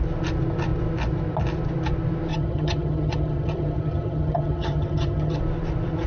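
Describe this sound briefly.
Salt grinder cranked over a pot of water.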